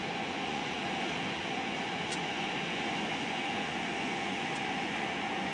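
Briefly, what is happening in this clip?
Engine of a ship's tender boat running steadily under way.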